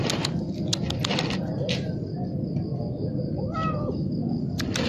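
A cat gives one short meow about four seconds in, amid scattered light clicks. A faint, steady high tone runs through the middle.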